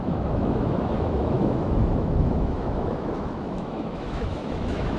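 Small waves breaking and washing up a pebble beach, with wind buffeting the microphone.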